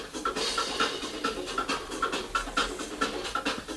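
Staffordshire bull terrier panting quietly and steadily close to the microphone, about four breaths a second.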